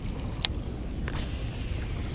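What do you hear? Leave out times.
Wind buffeting a chest-mounted camera's microphone, a steady low rumble.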